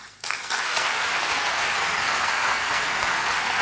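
Audience applauding: steady clapping from a large crowd that starts about half a second in.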